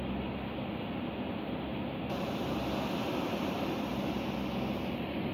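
Backhoe loader's diesel engine running steadily under load while its rear digging arm works the bucket.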